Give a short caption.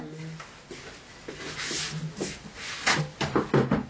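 Small hand drum struck with the bare hands in loose, uneven beats.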